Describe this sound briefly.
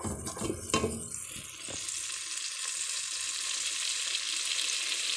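A wooden spoon stirring and knocking against a metal pot of vegetables frying in pork lard.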